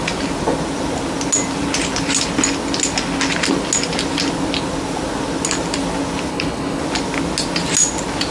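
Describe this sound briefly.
Metal parts of a camera articulating friction arm and its crab-style super clamp clicking and clinking as they are handled and fitted together. Scattered sharp clicks.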